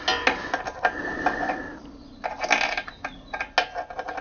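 Irregular metallic clicks and rattles of hands handling and fitting a new Briggs & Stratton overhead-valve spark plug and its lead on a lawnmower engine, with a busier rattle about halfway through.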